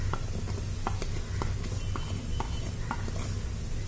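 Light, irregular clicks and taps, about eight of them, as a plate of spices is tipped and knocked over a nonstick kadhai of raw chicken. A steady low hum runs underneath.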